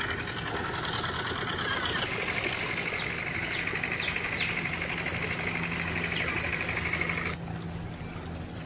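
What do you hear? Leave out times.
Thin stream of water pouring from a toy water pump's outlet pipe into a shallow puddle, a steady trickle.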